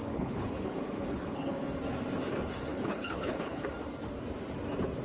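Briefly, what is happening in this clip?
Tracked excavator tearing up old tram rails with a demolition grapple: the engine runs steadily under scattered clanks and scraping of steel rail and broken paving.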